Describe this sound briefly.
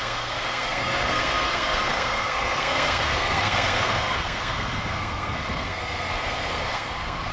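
Ducati Monster 797's air-cooled L-twin engine running as the motorcycle rides along at low speed, with a steady rush of wind noise on the microphone.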